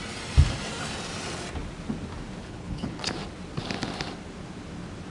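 Struck match flaring with a hiss for about a second and a half, then a few light clicks and taps of handling.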